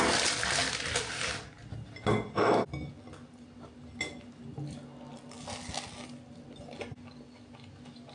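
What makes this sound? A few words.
paper bag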